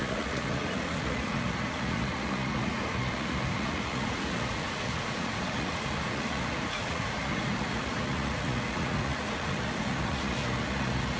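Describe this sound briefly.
Fire engine's diesel engine running steadily, driving its pump to feed the charged hose lines. A constant low drone with a few held low tones over a wash of noise, unchanging throughout.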